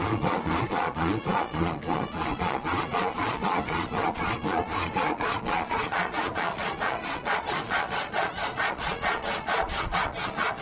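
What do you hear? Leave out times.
Handsaw cutting through a wooden plank in quick, regular back-and-forth strokes; the saw is rather dull.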